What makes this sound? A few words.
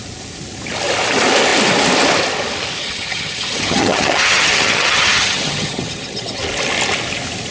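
ocean waves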